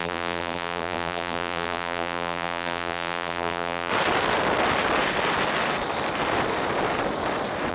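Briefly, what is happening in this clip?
Wind rushing over the microphone of a camera riding on a mountain bike going fast downhill, mixed with knobbly tyres rolling and rattling over loose gravel.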